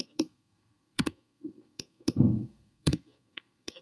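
Computer keyboard keys and mouse buttons clicking: about eight sharp, irregularly spaced clicks. A short low sound follows a little after two seconds in.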